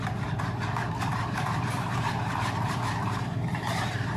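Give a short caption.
Wire whisk beating a runny yogurt mixture in a plastic bowl: a steady scraping swish of the wires against the bowl and through the liquid.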